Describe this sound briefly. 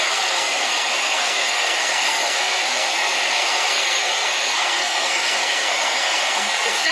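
iTeraCare THz wand's built-in fan blowing steadily, a hair-dryer-like rush of air at an even level.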